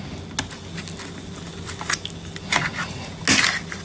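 A metal fork cutting through a sauced burrito on a plate: faint soft scrapes and small clicks, then one sharp click of the fork against the plate about three and a half seconds in.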